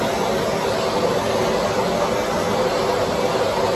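A hand-held torch's flame burning with a steady rushing noise as it heats window film on a car's back glass.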